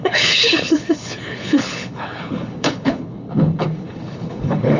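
A squeegee wiping condensation off a boat's cockpit enclosure window: a rubbing hiss from about half a second in, lasting over a second, with short squeaks, then scattered clicks and knocks.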